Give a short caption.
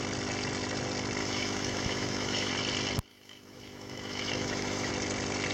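Aquarium air pump humming steadily, with the fizz of air bubbling through a sponge filter.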